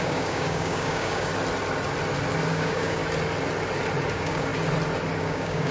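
OO gauge model trains running: a steady hum of small locomotive motors with the rumble of wheels rolling over the track.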